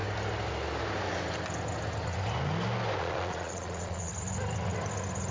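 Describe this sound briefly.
Lifted Jeep Grand Cherokee ZJ on large mud tires, its engine revving up and down over and over as it crawls through snow.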